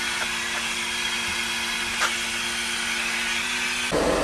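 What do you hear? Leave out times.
Handheld hair dryer blowing on a dog's coat: a steady rush of air with a motor hum.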